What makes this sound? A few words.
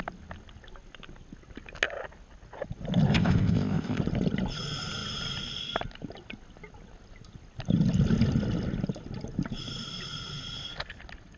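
scuba regulator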